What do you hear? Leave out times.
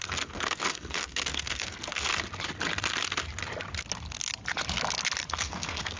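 Water splashing and trickling, with irregular crinkly handling noises.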